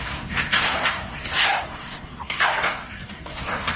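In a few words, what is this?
water splashing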